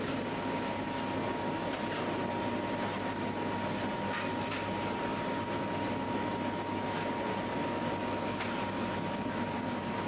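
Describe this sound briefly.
Bakery dough-kneading machine running steadily as its hook arm turns barley flour and water into dough.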